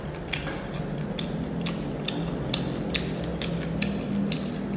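Close-up chewing of crispy fried small fish, bones and all: a run of sharp, irregular crunches, about two or three a second.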